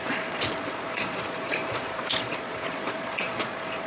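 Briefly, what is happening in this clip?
Close-miked chewing and mouth sounds of two people eating fried milkfish and rice by hand.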